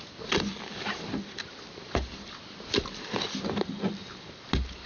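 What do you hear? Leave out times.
Wooden pole jabbed again and again into damp clay soil to dig a small hole: a run of sharp thuds and scrapes.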